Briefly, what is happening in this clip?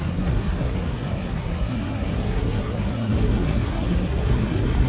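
Surf washing onto a sandy beach, with wind rumbling on the microphone.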